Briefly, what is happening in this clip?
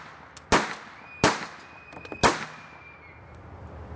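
A quick string of pistol shots from a .25 ACP pocket pistol fired at a car door at close range.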